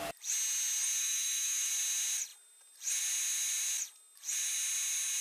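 Milling machine spindle turning a small number 8 twist drill as it bores a deep hole into a metal plate: a steady high whine that breaks off briefly twice.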